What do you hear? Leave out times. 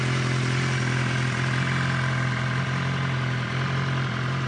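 BMW S1000RR's inline-four engine idling steadily.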